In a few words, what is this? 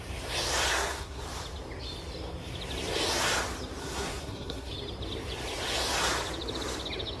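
scythe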